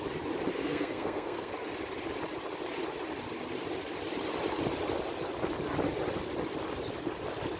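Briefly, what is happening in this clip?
Muddy water of the Kampar River's tidal bore (bono) rushing and churning over a flooded sand bank, a steady loud rush of water.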